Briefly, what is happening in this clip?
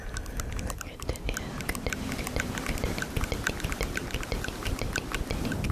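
A brush stroked and scratched directly on the microphone: dense, crackly scratching made of many sharp ticks, with a couple of brief lulls.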